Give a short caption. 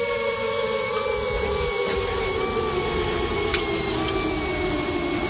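Angle grinder working on a rusty steel exhaust pipe: a steady high motor whine.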